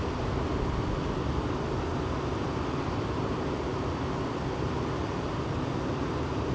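Steady low rumble of vehicle engines and road traffic, an even noise with a low hum and no distinct events.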